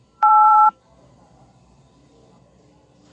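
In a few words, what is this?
keypad tone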